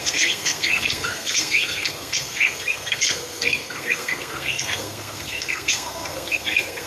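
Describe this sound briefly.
Budgerigar chattering in a quick stream of high chirps and warbles, with a few sharper, louder calls scattered through.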